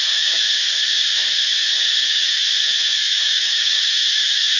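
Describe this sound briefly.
Steady, unbroken high-pitched insect chorus, a dense shrill drone at an even level throughout.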